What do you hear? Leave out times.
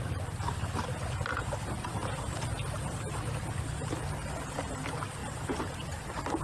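Scattered light taps and knocks of a knife and small ingredients being handled on a wooden cutting board.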